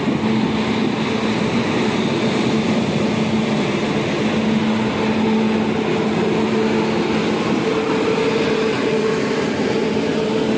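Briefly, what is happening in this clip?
Indian Railways WAP-7 electric locomotive rolling slowly past at close range: a steady hum of its blowers and traction equipment with two level tones over a rumble.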